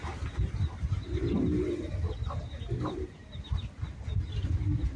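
Indian ringneck parakeet making a few faint, soft, low murmuring calls, the strongest about one and a half seconds in, with some light clicks.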